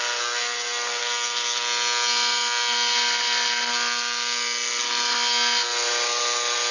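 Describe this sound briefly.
Electric engraving pencil buzzing steadily as its vibrating tip scores a pattern outline into 16 gauge sheet metal.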